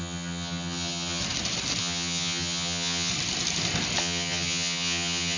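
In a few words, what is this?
firework fountain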